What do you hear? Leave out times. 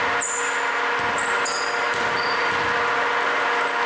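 Basketball play on a wooden gym floor: sneakers squeaking in short high chirps and the ball thumping on the court at irregular intervals, over a steady mechanical hum.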